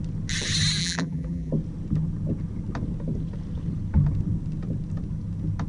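Fishing reel's drag buzzing for under a second as a hooked fish pulls line off, about half a second in. Under it, a boat engine idles with a steady low hum, along with a few small knocks.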